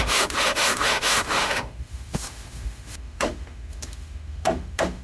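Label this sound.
handsaw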